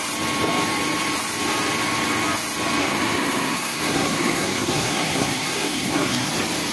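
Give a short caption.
Industrial sewing machines on a garment factory floor running together, a steady motor whir with a constant hum, among them an overlock machine stitching a knit waistband.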